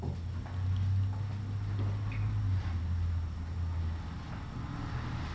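Cat purring: a steady low rumble, strongest from about half a second in until near the end.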